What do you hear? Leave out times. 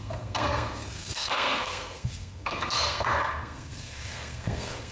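Scattered metal clinks and knocks of parts and tools being handled.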